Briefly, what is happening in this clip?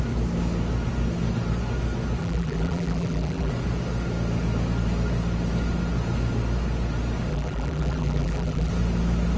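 Tractor engine running steadily while powering a Teagle straw blower, the machine's rotor and fan adding a constant rushing noise as it throws chopped straw out of its spout.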